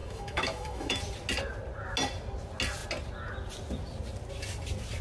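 Metal snake tongs clinking and scraping against a shrine's iron grille in a handful of sharp knocks, the loudest a little over two seconds in, as a cobra coiled around the bars is worked loose.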